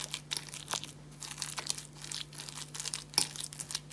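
Metal fork stirring soft mashed potatoes and milk in a bowl: irregular light scraping and clicking of the fork against the bowl, with one louder click near the end.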